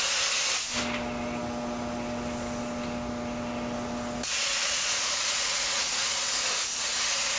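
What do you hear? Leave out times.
Compressed-air paint spray gun hissing steadily as it sprays a car body.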